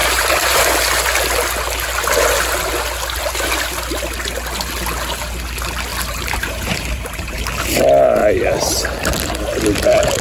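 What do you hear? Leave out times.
A crowd of fish splashing and churning the surface as they feed on scraps thrown into the water.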